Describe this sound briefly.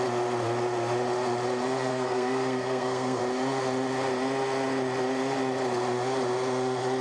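Two Stihl chainsaws, one at each end of an 87-inch bar, running at high revs under load as the mill rips a beech log lengthwise into a slab. The engine note holds steady with only a slight waver.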